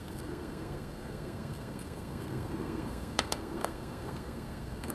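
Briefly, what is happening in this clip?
Metal palette knife scraping and tapping against a small plastic half pan as paint is pressed into it.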